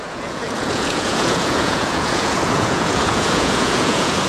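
Waves washing against a rock jetty, a steady rushing noise, with wind buffeting the microphone.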